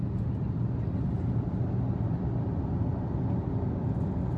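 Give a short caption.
Steady drone of airliner cabin noise in cruise, engine and airflow heard from a window seat.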